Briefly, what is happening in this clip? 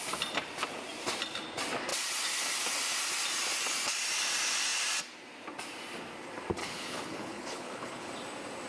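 Lung Meng converting machine running multilayer material over its rollers: a steady mechanical running noise with hissing.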